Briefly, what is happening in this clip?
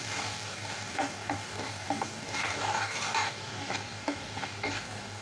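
Spice masala frying and sizzling in hot mustard oil in a metal kadhai while a metal spatula stirs it, scraping and clicking against the pan.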